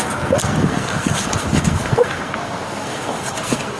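Rottweiler puppy's paws and the handler's boots shuffling and stepping on dry grass: a run of soft, uneven scuffs and taps over the first two seconds, quieter after that.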